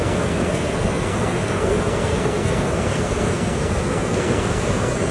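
Wind rumbling steadily on the microphone over choppy water, with the splashing and lapping of swimmers kicking along on inner tubes.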